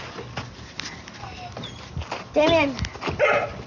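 Fleece clothing rubbing and rustling against the phone's microphone, with small clicks. Two short, loud cries come close together near the end: a pitched call, then a harsher burst.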